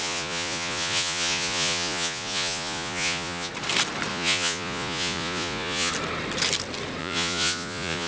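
Footsteps crunching through dry fallen leaves, a quick uneven series of crunches a few per second.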